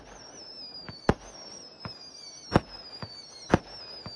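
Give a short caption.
Fireworks display.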